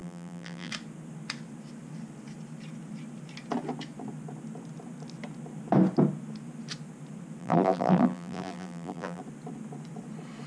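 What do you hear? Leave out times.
Small metal clicks and taps from the pins and core of an ABUS 72/40 padlock being handled as it is taken apart.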